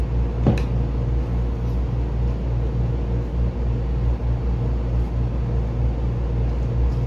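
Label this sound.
motor hum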